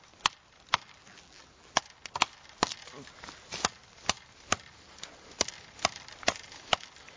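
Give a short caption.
Fallkniven A2 survival knife chopping into a dead tree trunk to cut a notch.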